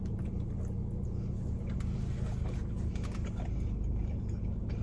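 Pizza being chewed, faint soft mouth clicks over a steady low hum in the car's cabin.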